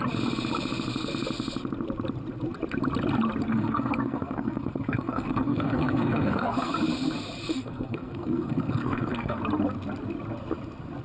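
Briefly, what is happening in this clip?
Scuba diver breathing through a regulator underwater: four short hissing inhales, with bubbly exhales between them.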